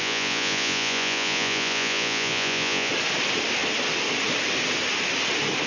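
Passenger train running through floodwater over the tracks, with a steady rush of water spray thrown up by the passing coaches.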